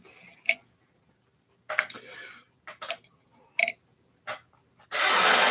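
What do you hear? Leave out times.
Scattered light clicks and taps of small objects being handled on a workbench.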